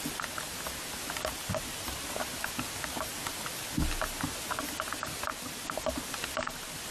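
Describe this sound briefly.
Muntjac deer feeding and stepping through grass: faint, irregular clicks, ticks and rustles with the odd dull thump, over a steady hiss.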